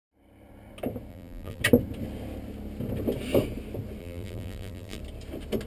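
Saab Safir light aircraft's piston engine and propeller running with a steady low drone, heard inside the cockpit. Several sharp clicks and knocks sound over it, the loudest about one and a half seconds in.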